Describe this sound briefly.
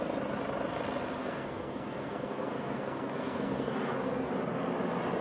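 A steady mechanical drone with a constant low hum.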